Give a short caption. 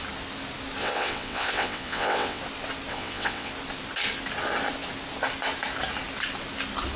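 Eating at the table: chopsticks clicking and tapping on bowls and plates, with short slurps and chewing of ganjjajang noodles.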